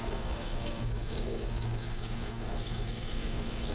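Birds chirping in forest ambience: short high calls over a steady low rumble.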